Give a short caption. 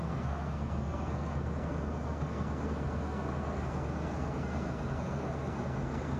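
Caterpillar 320D hydraulic excavator's diesel engine running steadily under load as the machine drives itself up onto a flatbed trailer.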